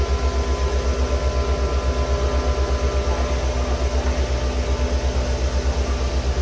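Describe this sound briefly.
Compressed-air equipment of the D51 70 steam locomotive, which runs on air from two compressors on its tender: a steady low pulsing drone throughout.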